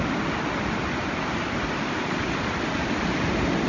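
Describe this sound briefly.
Ocean surf breaking on a beach: a steady rush of waves that swells a little at times.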